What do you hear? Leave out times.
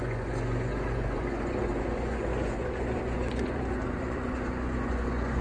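Russian off-road truck driving under way, heard from its open cargo bed: a steady engine drone over a low rumble.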